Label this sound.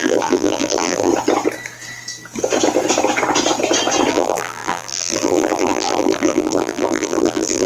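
bubbling water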